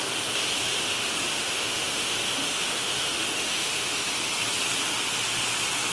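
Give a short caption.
Heavy rain falling steadily, a continuous hiss of rain on the ground.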